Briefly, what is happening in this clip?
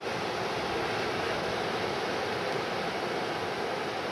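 Steady rush of breaking ocean surf.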